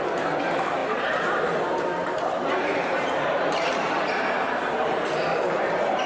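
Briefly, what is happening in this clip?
Table tennis ball being struck by rackets and bouncing on the table during a doubles rally: a run of sharp, light clicks. Steady chatter from the hall's echoing background runs under it.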